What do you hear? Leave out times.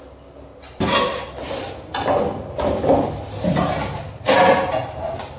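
Foam-board and balsa model-plane fuselage squeaking and scraping as it is handled and turned over.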